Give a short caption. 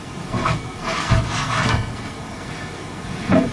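A wall-hung canvas picture on its wooden frame rubbing and scraping against the wall as it is shifted by hand, in several short strokes with pauses between.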